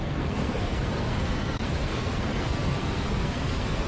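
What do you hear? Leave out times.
Steady rushing of a whitewater mountain river.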